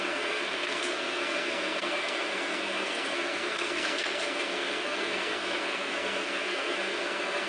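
A steady machine hum with several constant tones, unchanging throughout, with a faint brief click or rustle about four seconds in.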